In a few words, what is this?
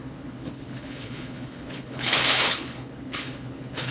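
baking sheet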